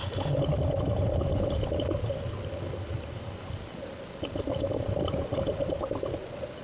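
Scuba diver breathing through a regulator underwater: a bubbling exhalation, a short hissing inhalation about two and a half seconds in, then another bubbling exhalation.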